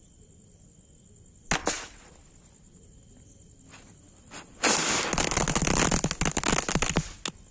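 Diwali firecrackers going off: one sharp bang about one and a half seconds in, then a rapid crackling string of pops lasting about two and a half seconds, then one more bang near the end.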